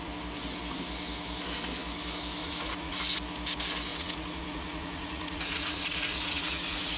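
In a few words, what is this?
spray gun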